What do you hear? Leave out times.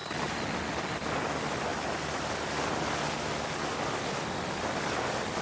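Cessna 172 cabin.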